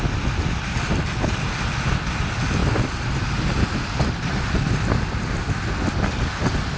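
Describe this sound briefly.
Wind buffeting an action camera's microphone with a heavy rumble, over a steady hiss of the snowkiter gliding across hard, crusted snow, with scattered small crackles.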